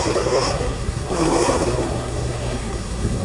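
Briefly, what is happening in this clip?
A woman breathing audibly in time with prone Pilates leg lifts: three breaths.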